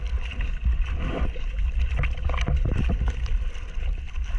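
Sea water washing over a surfboard and splashing against a board-mounted camera, with repeated sharp splashes over a heavy rumble of water buffeting the microphone.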